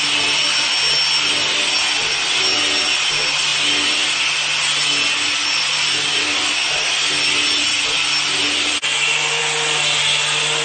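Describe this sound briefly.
Angle grinder with a flap sanding disc sanding a soot-blackened oak ceiling beam.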